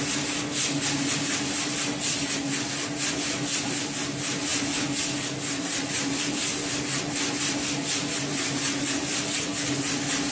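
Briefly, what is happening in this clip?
Nail polishing machine running: loose steel nails tumbling inside the rotating drum make a dense, steady rattle with a bright hiss, over a steady hum.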